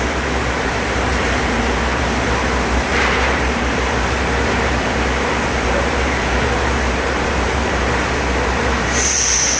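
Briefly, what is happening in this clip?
Hydraulic power pack of an 800 mm-stroke hydraulic pusher running steadily, its electric motor and pump giving a constant hum while the cylinders stroke in and out.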